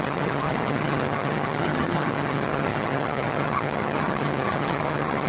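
Steady rain falling on a waterlogged grass field, an even hiss that holds level throughout.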